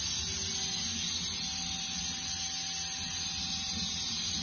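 Mazak QTN-200MY CNC turning center running, a steady hiss with a faint high whine underneath.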